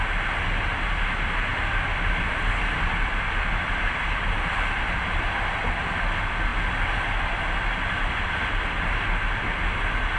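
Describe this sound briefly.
Passenger train running at speed, heard from inside the carriage: a steady mix of low running noise and wheel-on-rail hiss with no distinct rail-joint clicks.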